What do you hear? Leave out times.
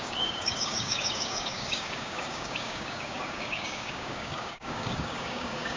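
Outdoor ambience: songbirds chirping on and off over a faint steady hiss.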